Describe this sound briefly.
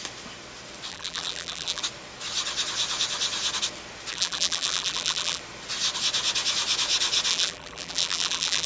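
A paper napkin rubbed quickly back and forth over graphite on drawing paper to blend and soften it.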